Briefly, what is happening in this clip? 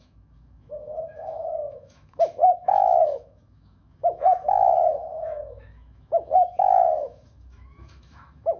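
Spotted doves cooing.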